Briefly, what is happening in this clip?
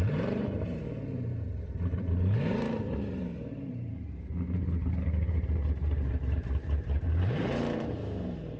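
Twin-turbocharged 6th-gen Camaro SS's 6.2-litre LT1 V8 idling.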